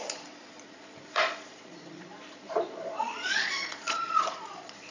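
ABUS 85/40 brass padlock's shackle snapping shut with one sharp click a little over a second in, then a knock as the lock is set down on a wooden table. A voice sounds in the background.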